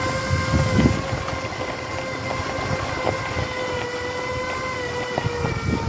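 Electric drive motors of a Magic Mobility Extreme X8 four-wheel-drive power wheelchair whining steadily as it drives over gravel, with the tyres rumbling underneath. The low rumble swells briefly about half a second in, and the whine drops slightly in pitch near the end.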